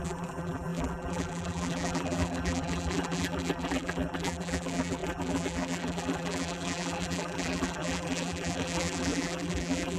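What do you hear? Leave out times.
Freight train's covered hoppers and tank cars rolling past close by: a steady, loud rumble and clatter of steel wheels on the rails.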